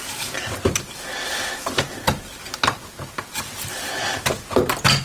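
Irregular clicks and knocks of wooden and metal parts being handled and fitted together as the arm and roller of a homemade wooden belt sander are set back onto its frame, with a few sharper knocks near the end.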